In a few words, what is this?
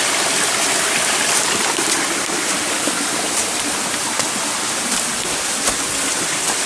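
stream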